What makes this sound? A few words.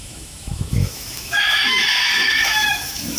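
rooster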